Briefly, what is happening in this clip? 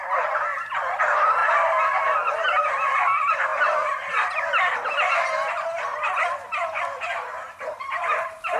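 A pack of beagles baying in chorus as they run a cottontail rabbit on its scent.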